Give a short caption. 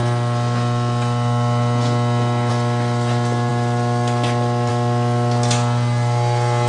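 Loud, steady electrical mains hum.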